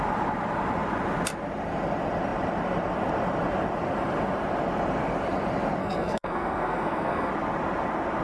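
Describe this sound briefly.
Steady in-flight cabin noise of a Boeing 777: an even rush of engine and airflow.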